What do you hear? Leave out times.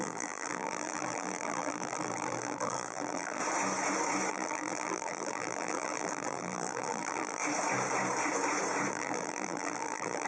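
Wire whisk beating eggs and sugar in a bowl, a fast, steady clatter of the wires against the bowl through the liquid: the mixture being whisked until pale.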